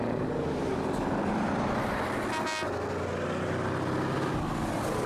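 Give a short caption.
Classic heavy trucks' diesel engines driving past one after another, loud, each rising and falling in pitch as it goes by, with horn toots among them.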